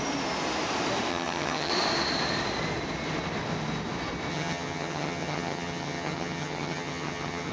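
Steady loud rumble of a workboat's diesel engine and its propeller wash churning the canal water, with a faint high whine that slowly glides in pitch.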